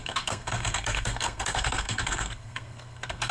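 Typing on a computer keyboard: a quick run of keystrokes, a short pause about two and a half seconds in, then a few more keys near the end.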